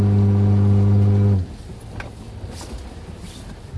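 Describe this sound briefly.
Toyota Land Cruiser engine revving in about eight bursts on and off the throttle, each one rising.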